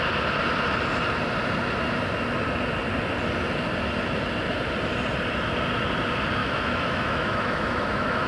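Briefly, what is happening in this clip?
Boeing 747-8 jet airliner's four GEnx turbofan engines on final approach and landing: a steady rushing drone.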